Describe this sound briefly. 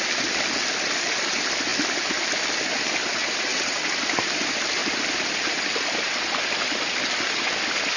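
Small woodland waterfall and brook: water running and splashing steadily over rock ledges into a shallow pool.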